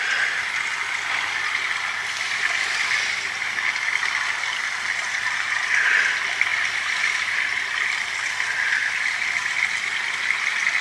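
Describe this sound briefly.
Steady rush of running water, an even hiss with small swells in strength and no distinct events.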